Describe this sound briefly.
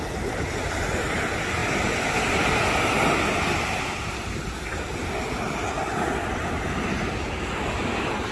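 Small sea waves breaking and washing up a sandy beach.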